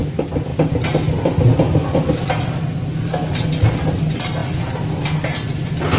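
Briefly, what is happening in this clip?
Popcorn kernels popping inside a covered stainless-steel stockpot on the stove: many sharp, irregular pops over a steady hiss of hot oil.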